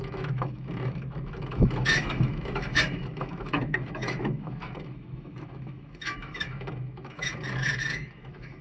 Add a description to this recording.
Quadruple contact microphone recording of a metal frame of a tent. Blowing wind forces the metal construction to crack and clank in complex and interesting ways. A little bit of distant traffic hum is also resonating here and there throughout the recording. Recorded with ZOOM H5.